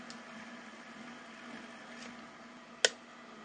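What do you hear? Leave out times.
HO scale model locomotive's motor and gears humming steadily as it moves a boxcar along the track.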